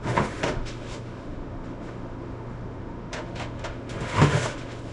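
Clunks and clicks of an oven's broiler door and rack being handled, the loudest knocks about half a second in and near the end, over a steady low hum.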